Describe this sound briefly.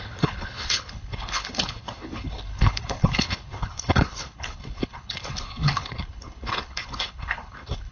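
Close-miked eating sounds: chewing and mouth smacks with scattered small clicks, as mussels are eaten from their shells.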